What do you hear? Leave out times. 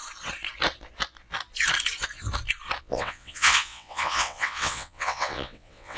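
Ice being bitten and chewed: a dense run of sharp crunches and cracks.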